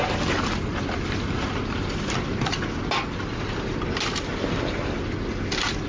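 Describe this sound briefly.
Metal serving tongs clicking against a stainless-steel serving pan and aluminium foil trays while fried food is picked up and packed.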